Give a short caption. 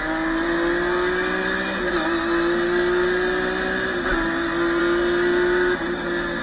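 BMW M3 race car engine heard from inside the cockpit, running hard at high revs.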